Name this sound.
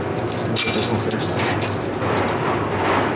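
metal jangling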